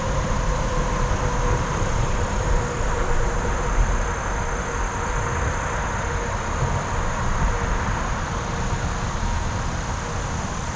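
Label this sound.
road traffic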